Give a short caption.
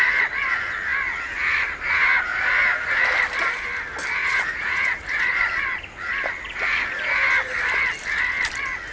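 A flock of crows cawing, many calls overlapping in a constant run of caws.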